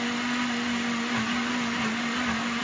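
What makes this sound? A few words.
blender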